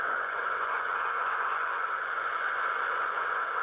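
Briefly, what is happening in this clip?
Dapol Class 52 Western model locomotive's factory-fitted sound decoder playing its twin-engined diesel-hydraulic start-up through the model's small onboard speaker.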